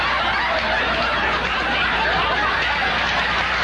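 Studio audience laughing, a long steady wave of laughter with no break.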